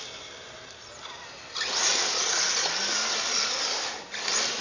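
Electric RC car on a 4S LiPo pack accelerating hard across loose gravel: about two seconds in, a loud, even rush of tyres on gravel with its motor starts, dips briefly near the end and picks up again. The owner says the motor is still cold and not yet giving full power.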